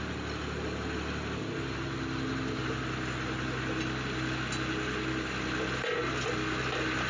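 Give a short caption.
David Brown 1594 tractor's diesel engine running steadily under load at low revs while pulling a reversible plough, growing gradually louder as it comes closer.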